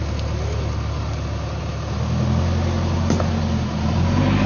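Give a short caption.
JCB backhoe loader's diesel engine running steadily.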